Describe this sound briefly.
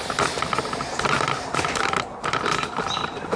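Irregular knocks, clicks and scrapes of the camera being handled and moved about, with no steady motor sound.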